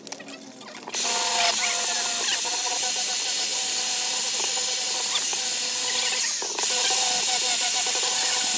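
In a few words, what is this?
angle grinder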